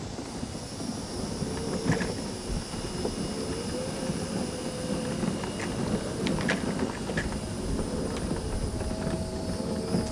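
Electric mobility scooter's motor whining steadily as it drives over grass and leaf-covered ground, its pitch wavering a little. Scattered clicks and knocks come from the bumpy ride.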